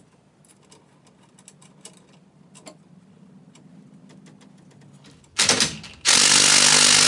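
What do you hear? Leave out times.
Cordless drill-driver running bolts in to fasten a radiator to the frame.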